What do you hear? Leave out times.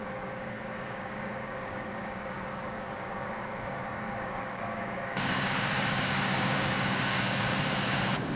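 Burlington Northern diesel freight locomotives running as they pass, a steady engine drone. The sound changes abruptly several times.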